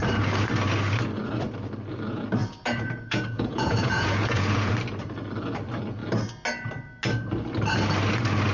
Murvica Zapad, Brewery Brlog, Murvica, Croatia - Brewery
putting labels on bottles and packing them in boxes